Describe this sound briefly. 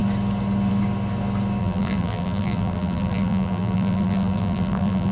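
Steady low electrical hum in a small room, with a few faint ticks.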